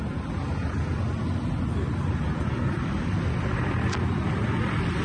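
Motorcycle engine idling with a steady low rumble, with a brief thin high note about four seconds in.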